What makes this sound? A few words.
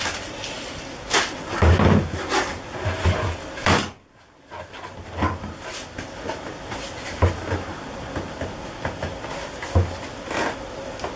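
handling noise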